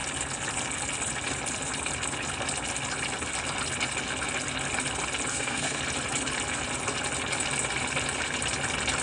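Pot of soup simmering on a hot hob, giving a steady bubbling sizzle.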